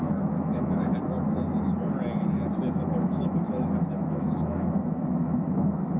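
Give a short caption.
Steady, loud road and engine noise inside the cabin of a car moving at highway speed, a constant low rumble with no change in pitch.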